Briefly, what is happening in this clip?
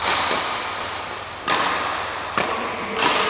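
Badminton court shoes stamping and squeaking on an indoor court floor during a footwork drill.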